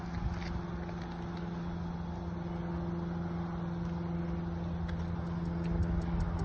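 A vehicle running steadily: a low, even hum over road and wind noise.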